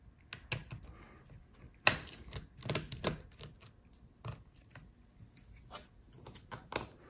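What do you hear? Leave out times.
Precision screwdriver turning out small screws from a laptop's motherboard and chassis: a string of light clicks and ticks from the bit in the screw heads.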